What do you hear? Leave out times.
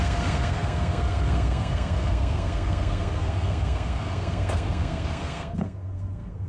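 Freight locomotive cab noise while the train is moving.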